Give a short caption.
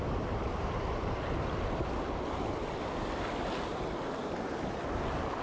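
Ocean surf breaking and washing in the shallows, with wind rumbling on the microphone.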